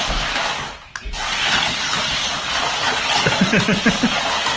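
Small battery toy car running through a clear plastic Zoom Tubes track, a steady rushing hiss with a short dip a little under a second in. A child's voice is heard briefly around three seconds in.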